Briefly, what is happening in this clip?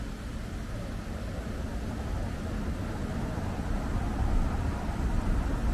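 Street traffic with a city bus passing close by.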